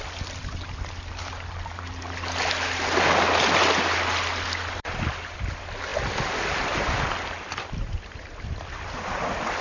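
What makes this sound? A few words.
waves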